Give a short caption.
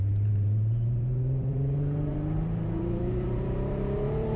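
Twin-turbocharged 3.5-litre VQ35DE V6 of an Infiniti G35 coupe, with a Motordyne exhaust, heard from inside the cabin while it accelerates.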